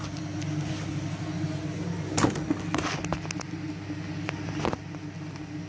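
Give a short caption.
Steady low electrical hum of a running kitchen appliance, with scattered knocks and clinks of cookware and utensils, about a dozen.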